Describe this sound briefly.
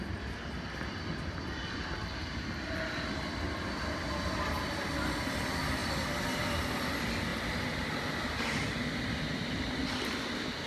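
London Underground S Stock train running into the platform and braking: a steady rumble of wheels on rail under a motor whine that falls in pitch as it slows.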